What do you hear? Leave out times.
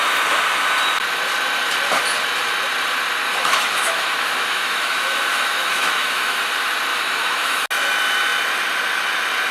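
Fire engine's engine and pump running steadily with a steady whine, supplying the hoses at a house fire.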